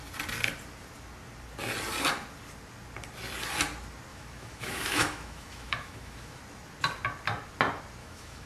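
Pencil scratching on a pine board along the steel blade of a try square: three drawn strokes of about half a second each, then a quick run of four short marks.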